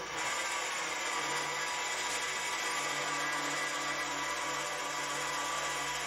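7x14 mini lathe with a brushless DC motor running with its tumbler gears engaged, the gear train driving the lead screw; a steady mechanical running sound. It gets louder about half a second in, as the speed knob is turned up.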